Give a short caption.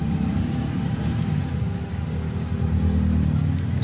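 A low rumble under steady sustained tones.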